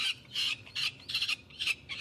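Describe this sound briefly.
Downy peregrine falcon chick calling while being held in the hand.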